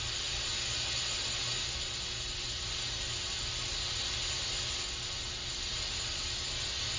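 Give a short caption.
Aerosol spray can hissing continuously, a steady, unbroken spray with slow gentle swells and a low rumble underneath.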